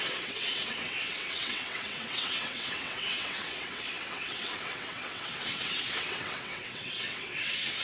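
Pearl millet (bajra) seed poured from a plastic bag into a plastic tub: a steady hiss of falling grains.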